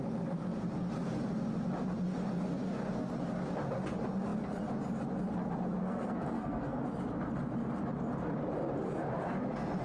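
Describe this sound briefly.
Tram running along ballasted track, heard from the driver's cab: a steady rumble of wheels on rails and running gear, with faint clicks here and there.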